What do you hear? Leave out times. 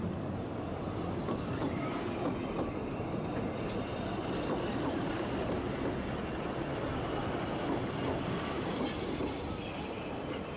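Narrow-gauge passenger carriages of an arriving train rolling slowly past at close range: a steady rumble of wheels on the rails.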